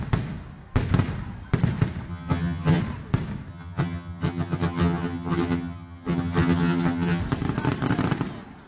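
Daytime fireworks: rapid volleys of sharp bangs, several a second, coming in waves that die away and start again, packed almost without a break from about four and a half seconds in.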